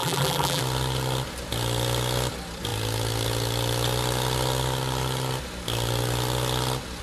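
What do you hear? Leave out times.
Diesel tractor engines of a Mahindra 575 and a Mahindra 265 running hard under heavy load in a tractor tug-of-war. The engine note dips and recovers several times.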